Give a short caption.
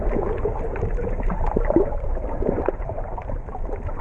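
Muffled underwater sound picked up by a camera held below the surface.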